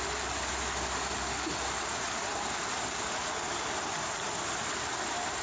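Steady, loud outdoor hiss, with a low rumble that stops about one and a half seconds in.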